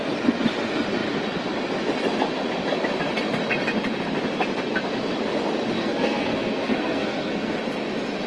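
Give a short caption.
Freight cars rolling past at close range: a steady rumble of steel wheels on rail with a rapid clickety-clack.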